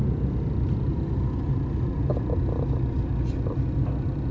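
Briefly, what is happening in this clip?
Steady low rumble of heavy traffic, heard from inside a car, as semi trucks hauling oversized modular-building loads on multi-axle trailers pass through the intersection.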